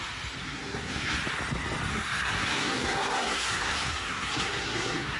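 Mazda ND Roadster NR-A with its 1.5-litre four-cylinder engine running hard as it slides through a cone course, its tyres hissing on wet asphalt. The hiss swells from about a second in and fades near the end.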